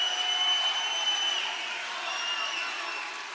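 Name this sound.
crowd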